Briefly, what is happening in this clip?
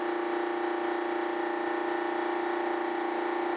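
Steady machine hum with a constant pitched whine, running without change.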